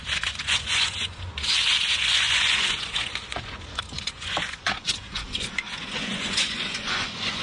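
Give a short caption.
A gloved hand scraping and crushing thick, flaking rust scale on a badly corroded old steel angle-iron lintel, crunching and crackling.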